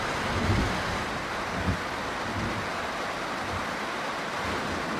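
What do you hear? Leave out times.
Heavy rain falling and streaming off a roof edge, a dense steady hiss.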